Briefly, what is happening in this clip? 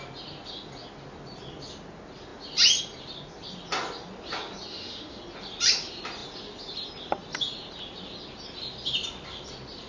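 Canary calling.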